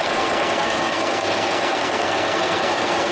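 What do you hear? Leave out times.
A Singer domestic sewing machine running steadily without a pause, top-stitching around the edge of a laminated-fabric baby bib.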